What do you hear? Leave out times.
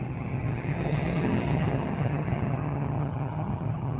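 City street traffic: a steady rumble of vehicles passing on the road beside the sidewalk.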